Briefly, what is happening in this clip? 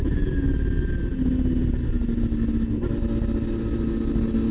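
Twin-turbo RB26 straight-six of a Nissan R32 Skyline race car heard from inside the cabin. The engine note falls from high revs as the car slows into a corner.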